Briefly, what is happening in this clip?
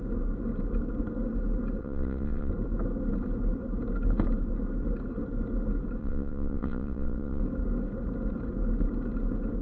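Steady riding noise of an eBike rolling along a tarmac towpath, heard from a bike-mounted camera: tyre rumble and rattle with a steady hum, and a few small knocks from bumps in the path.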